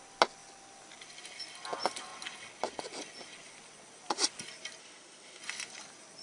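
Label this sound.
fishing reel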